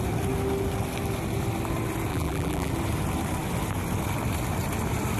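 Indoor fountain's water jets splashing steadily into the pool, with faint voices in the background.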